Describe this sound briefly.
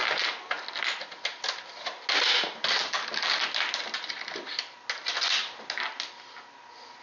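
Small metal hardware clinking and rattling as a hand rummages through a loose pile of bolts and parts to pick out bolts. Irregular clusters of clicks with quiet gaps between them.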